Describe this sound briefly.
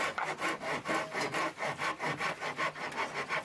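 Rapid hand scraping strokes in two long runs, with single sharp knocks in between, from preparing food.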